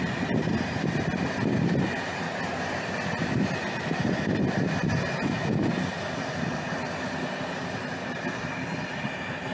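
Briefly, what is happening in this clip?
Passenger train coaches rolling past on the rails.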